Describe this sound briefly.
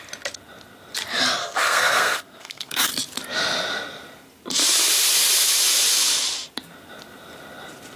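Asthma inhaler in a large plastic spacer: a run of short rattling clicks as it is shaken.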